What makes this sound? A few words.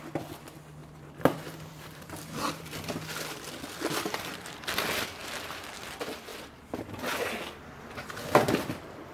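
spray can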